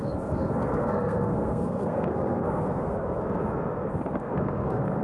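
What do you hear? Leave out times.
Lava fountain jetting from a volcanic vent: a loud, steady, deep rushing noise with no let-up, dotted with scattered sharp cracks.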